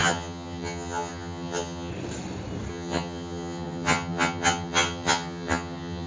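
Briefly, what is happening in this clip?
Steel spoon stirring and scraping mashed baingan bharta in a stainless-steel kadai, clinking against the pan's side, over a steady sizzle from the mash cooking on a low flame.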